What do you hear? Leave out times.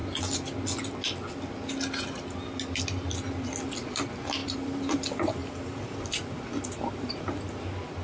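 Two people chewing crispy fried chicken skin and chicken feet. Quiet chewing is broken by many short, sharp crunches and crackles at uneven intervals.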